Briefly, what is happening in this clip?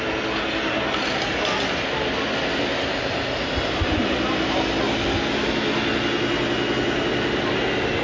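Radio-controlled model wheel loader working, its drive and hydraulic motors humming steadily.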